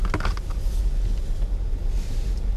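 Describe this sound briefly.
Loud, uneven low rumble inside a parked car.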